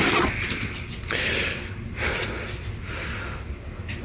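Ryobi cordless impact driver being lifted out of a fabric tool bag: a few short knocks and rustles in the first half second, then faint handling noise.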